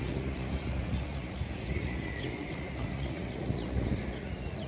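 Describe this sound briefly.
Outdoor morning ambience.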